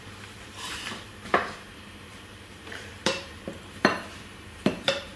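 Wooden spoon knocking and scraping against a ceramic bowl as a small child stirs dry almond meal, giving a string of sharp, irregular knocks that come more often in the second half.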